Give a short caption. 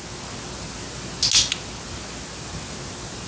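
Three separate sharp clicks of small hard-plastic miniature pieces being handled and clicked together.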